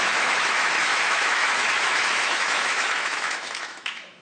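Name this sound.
audience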